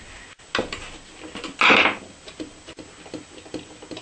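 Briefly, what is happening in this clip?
Screwdriver working the screws that hold the handle on an aluminium LED floodlight housing: a run of small clicks and scrapes.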